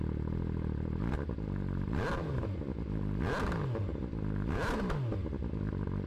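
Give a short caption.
2017 MV Agusta Dragster 800 RR's inline three-cylinder engine cold-started through a Competition Werkes slip-on exhaust.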